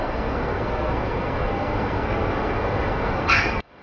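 A steady rushing outdoor noise, then a single short harsh bird call near the end, cut off abruptly.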